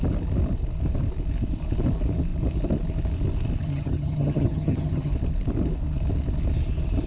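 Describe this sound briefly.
Wind buffeting an action camera's microphone while a mountain bike's tyres rumble over a dirt trail: a loud, steady noise with a low hum underneath.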